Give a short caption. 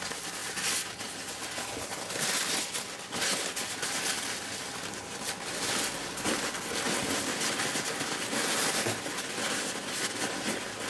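Thin paper packing wrap rustling and crinkling as hands pull it away from the plants in a cardboard box.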